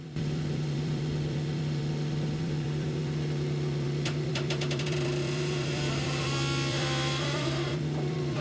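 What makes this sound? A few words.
motion alarm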